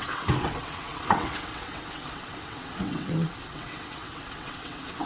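Wooden spoon stirring cubed turnips in a thick masala in a stainless steel pot, knocking and scraping against the pot over a steady hiss from the cooking food. The sharpest knock comes about a second in.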